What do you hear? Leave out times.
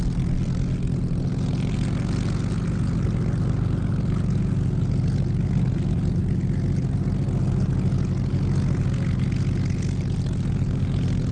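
Piston V-12 aero engines of WWII fighters running steadily at taxi power.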